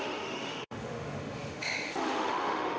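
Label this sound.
tennis ball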